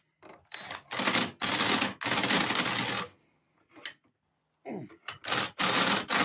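Cordless drill running in two long bursts, with short blips of the trigger before each, as its bit bores into a steel exhaust flange clamped in a vise to clear out a leftover stub of pipe.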